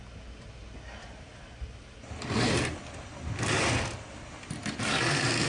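Floor-length curtains drawn open along their rail in three pulls, each a loud swish of fabric and runners sliding along the track, the last the longest.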